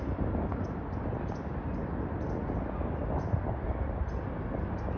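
Steady open-air background noise with faint, short high chirps scattered through it, one of them a brief falling chirp about three and a half seconds in.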